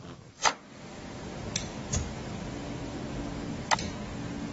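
Computer mouse clicks over near silence: two sharp clicks, about half a second in and about four seconds in, with two fainter clicks between them.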